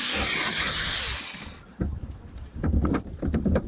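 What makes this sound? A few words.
hacksaw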